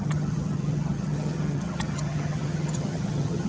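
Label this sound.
engine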